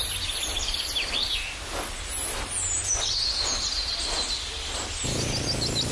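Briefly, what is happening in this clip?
Small birds chirping and trilling over a steady background hiss.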